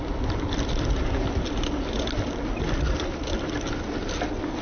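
Electric bike being ridden: a steady low rumble from tyres on the path, with irregular light ticking and rattling from the bike's freewheel and frame and a faint steady hum.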